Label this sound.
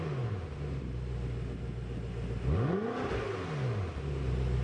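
car exhaust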